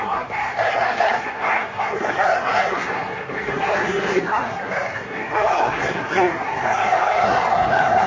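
Football players in a huddle shouting together in a team chant, many voices overlapping, with one long drawn-out shout about six and a half seconds in.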